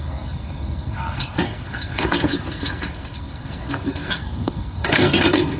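Hens pecking feed pellets from a metal feeder trough: irregular sharp taps of beaks on the pellets and the metal. One tap comes early, then short runs of taps, with the loudest flurry near the end.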